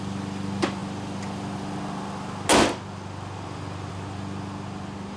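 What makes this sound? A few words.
car hood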